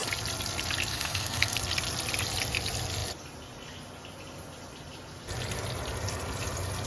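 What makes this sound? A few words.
frying fish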